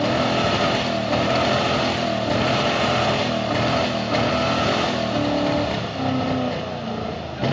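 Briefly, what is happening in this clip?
Rat rod engines revving hard for their exhaust flamethrowers, a loud, rough running that rises and falls continuously.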